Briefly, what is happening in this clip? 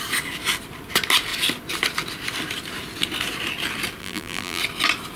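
Small cardboard valve box being handled and opened.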